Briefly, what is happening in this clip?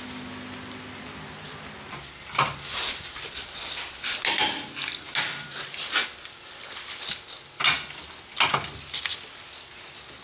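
A wrench and 7/8-inch socket clicking and clinking on the top ball-joint nut of a Dana axle steering knuckle as it is tightened to 100 foot-pounds.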